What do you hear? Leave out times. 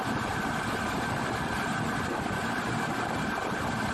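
Six Yamaha 250 hp outboard motors running together at high speed: a steady engine drone over the rush of the boat's wake, with a few brief dropouts.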